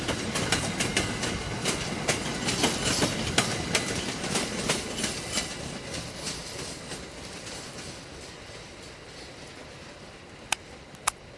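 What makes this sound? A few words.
passenger train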